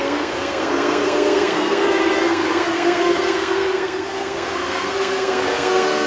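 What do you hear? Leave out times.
Several Mod Lite dirt-track race cars racing together at speed, their engines making a continuous high-pitched drone that wavers up and down in pitch as they go through the turns and pass.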